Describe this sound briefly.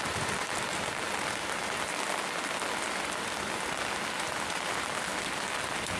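Steady, even hiss of rain falling, with fine patter throughout.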